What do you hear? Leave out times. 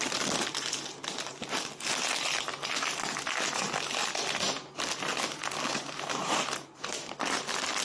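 Clear plastic bags being crumpled and handled by hand.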